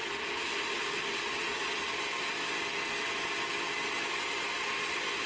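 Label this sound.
blender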